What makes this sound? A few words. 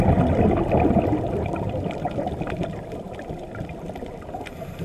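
air bubbles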